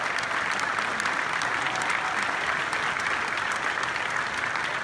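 Large audience applauding, a dense, steady clapping that eases off slightly near the end.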